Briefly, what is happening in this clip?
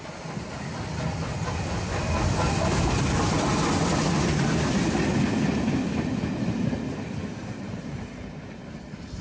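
Steam locomotive 45407, an LMS Black Five 4-6-0, running through the station with its train of coaches.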